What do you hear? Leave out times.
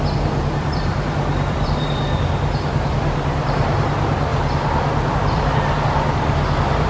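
WAG9 electric locomotive and its coaches approaching on the track.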